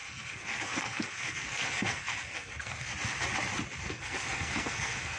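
Mesh fish keep net and plastic bag being handled: rustling with irregular sharp crackles and knocks throughout.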